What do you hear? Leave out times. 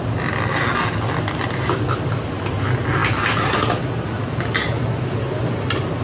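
Takeaway food packaging being handled: short crinkles and clicks of containers and wrappers, several times, over a steady low hum.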